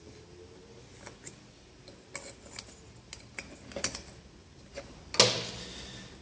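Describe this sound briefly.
Camera gear being handled: a lens twisted off a Fujifilm X-T1's bayonet mount and plastic lens caps pulled off and set down, with scattered rubbing, small clicks and light knocks on a wooden table.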